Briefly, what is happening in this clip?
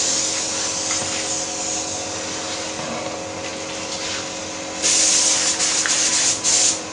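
Compressed-air paint spray gun spraying paint, a steady high hiss.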